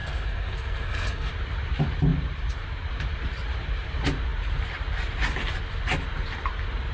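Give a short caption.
Handling a cardboard collector card box and its foam insert.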